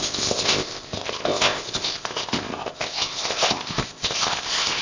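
A cardboard blaster box of trading cards being torn open by hand and its foil-wrapped card packs pulled out, making irregular crinkling and tearing with scattered small clicks.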